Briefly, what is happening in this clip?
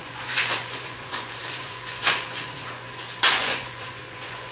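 Rustling and crinkling of white foam packing wrap being pulled and peeled off a scooter's stem tube by hand, in a handful of short bursts.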